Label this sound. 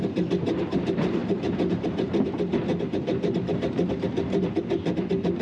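steam locomotive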